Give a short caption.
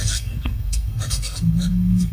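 Felt-tip marker pen writing on a white surface: a series of short, faint scratchy strokes as letters are drawn.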